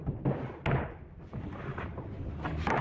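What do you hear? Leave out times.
Pine boards being set down and shifted on a wooden worktable: three sharp wood-on-wood knocks with scraping and rubbing between them.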